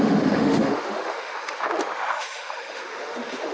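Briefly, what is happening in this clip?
Small waves lapping and gurgling against boat hulls, with a few faint clicks and knocks.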